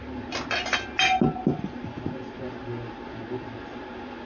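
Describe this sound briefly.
Moluccan cockatoo working the metal latch of its stainless-steel cage door with its beak: irregular metal-on-metal clanks and rattles, some loud and sharp, coming in bunches.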